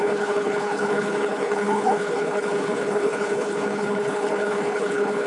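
A steady hum of several level tones, like a running appliance or electrical hum, with a few faint short chirps about half a second and one and a half seconds in.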